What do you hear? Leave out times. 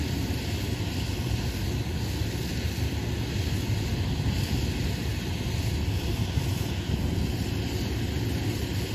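Blackburn Buccaneer's Rolls-Royce Spey jet engines running steadily at idle on a ground run.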